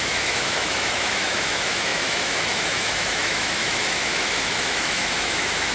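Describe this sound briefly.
Heavy tropical rain falling steadily on a corrugated sheet roof, a constant loud hiss of water.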